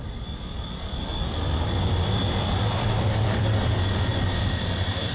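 Small quadcopter drone's propellers spinning with a steady high whine, growing louder about one and a half seconds in as the drone lifts off from the grass and climbs away.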